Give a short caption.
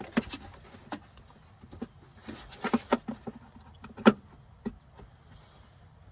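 A series of irregular knocks and clunks from the plastic washer reservoir, with its new washer pump, being pushed and worked into place behind the wheel arch.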